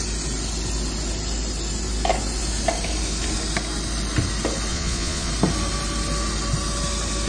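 Milk poured from a carton into a pot of potatoes in butter sauce, then a few light clicks of a utensil against the pot, over a steady hiss.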